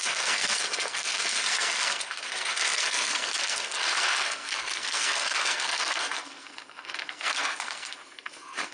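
Multipurpose compost pouring out of a large plastic sack into a fabric planting bag, the sack's plastic rustling as it is tipped. The pour tails off about six and a half seconds in, leaving quieter, scattered rustling.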